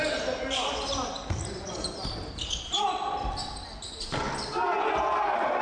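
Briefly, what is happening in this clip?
Live court sound of a basketball game in a sparsely filled hall: the ball bouncing on the hardwood floor and players' voices calling out, with the sound changing abruptly at each cut between clips.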